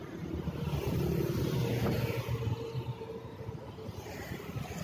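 Street traffic of cars and motorcycles passing close by. One vehicle's engine swells about a second in and then slowly fades as it moves away.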